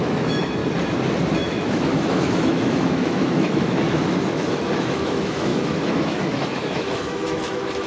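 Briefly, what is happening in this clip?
New Hope & Ivyland No. 40 steam locomotive's chime whistle blowing the grade-crossing signal.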